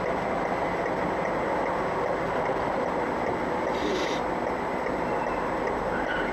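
An even series of light ticks over steady background noise, with a short hiss about four seconds in.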